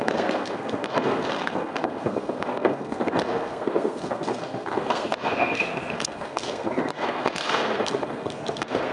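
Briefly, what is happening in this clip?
Fireworks and firecrackers going off all over a town at once: a dense, unbroken barrage of overlapping bangs and crackles, near and far.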